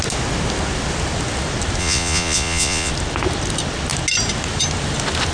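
Sparse light metallic clinks of iron tongs and crackles of a small forge fire, over a steady low wash of surf. One clink about four seconds in rings briefly.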